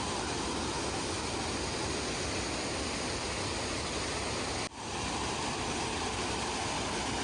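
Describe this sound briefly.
Water rushing over a low river weir and down rocky rapids, a steady whitewater rush.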